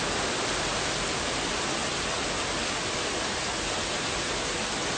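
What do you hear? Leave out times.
Steady rain falling, an even hiss that slowly eases a little in level.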